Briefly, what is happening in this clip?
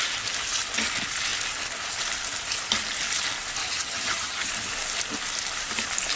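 Lamb and pork mince sizzling steadily in a frying pan in its own rendered fat, no oil added, while a wooden spatula stirs it, with a few faint knocks of the spatula on the pan.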